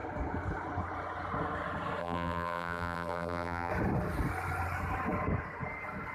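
Fiat-Hitachi FH200LC excavator's diesel engine running steadily, with a low even hum and a dense mechanical noise over it. A few short knocks come in the second half.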